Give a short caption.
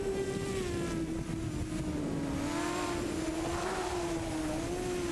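Six 2000kv brushless motors (Cobra CM2208-20) spinning 6-inch HQProp 6045 propellers on a hexacopter in flight, heard from the onboard camera.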